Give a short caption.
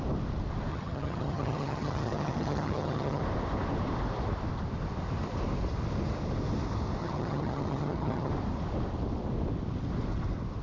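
Strong wind buffeting the microphone over surf washing against the jetty rocks.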